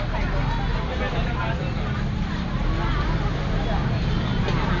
國慶黃昏市場, Banqiao Dist., New Taipei City - Evening market
in the Evening market, Traffic sound
30 April, 17:03